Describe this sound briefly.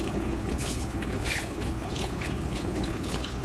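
Siberian husky biting into and chewing a green apple: irregular wet crunches and crackles. A steady low hum lies under it throughout.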